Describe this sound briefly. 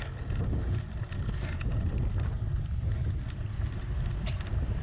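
Wind buffeting a helmet- or bike-mounted action camera while cycling along a road, with a constant low rumble.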